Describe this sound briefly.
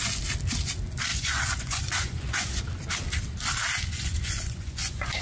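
Packing tape being pulled off the roll and torn, in quick irregular rips and crinkles over a low steady hum.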